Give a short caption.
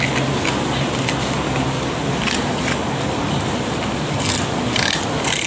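Puppy crunching a crumbly biscuit treat: several short, sharp crunches at irregular intervals as it chews.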